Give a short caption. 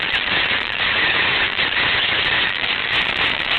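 Radio-controlled car driving.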